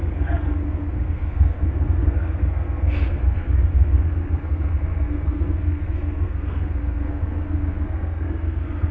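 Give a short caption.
Amtrak Superliner passenger train standing at a station platform with its locomotives idling: a steady low rumble under a constant hum.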